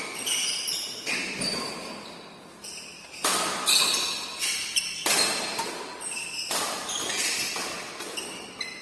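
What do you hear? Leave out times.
Badminton rally: rackets striking a shuttlecock, each hit a sharp smack echoing in a large hall.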